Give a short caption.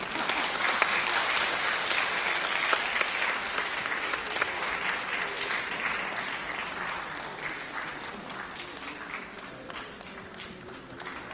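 Audience applauding.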